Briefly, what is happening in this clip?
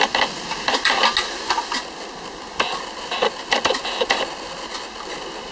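Light, irregular clicks and taps of a 1960s Japanese tin-plate toy aircraft carrier being handled.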